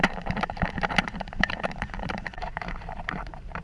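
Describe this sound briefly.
Rapid, irregular clicking and scraping of handling noise from a camera carried by someone walking.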